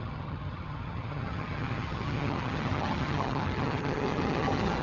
erkrath, an der a3, hinter schallschutzwand
soundmap: erkrath/ nrw
strassenverkehr an brücken dehnungsfuge an deutschlands grösster autobahnbrücke, hinter schallschutzwand, mittags - märz 2007
project: social ambiences/ - in & outdoor nearfield recordings